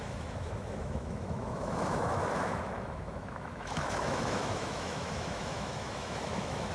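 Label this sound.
waves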